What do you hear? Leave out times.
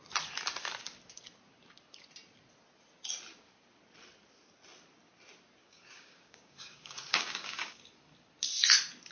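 Crinkling of a plastic Popcorners chip bag and crunchy chewing of the popped-corn chips, in a series of short, separate rustles and crunches.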